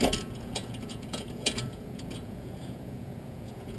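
Steel tools clinking: a handful of sharp metallic clicks, the first the loudest, as a four-way lug wrench turns a reversed lug nut to draw a wheel stud into the hub against a braced wrench.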